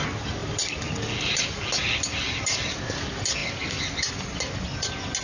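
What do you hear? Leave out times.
Cumin seeds and dried red chillies sizzling in hot oil and ghee in a large metal kadai, as a tadka is fried. A metal spatula stirring them clicks and scrapes against the pan again and again.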